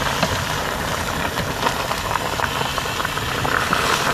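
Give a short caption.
Pork stew boiling in a steel wok, with a steady bubbling sizzle.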